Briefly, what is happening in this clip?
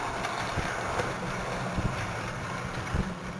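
HO-scale model trains running on the layout.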